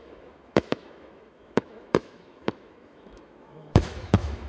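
Aerial firework shells bursting in a series of sharp bangs, about seven in five seconds, spaced irregularly. The two loudest come close together near the end and leave a low rumbling echo.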